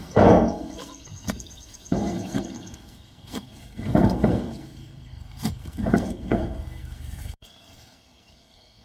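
An animal calling in short wavering cries, about four of them roughly two seconds apart, the first the loudest, over a low steady hum that cuts off suddenly about three-quarters of the way in.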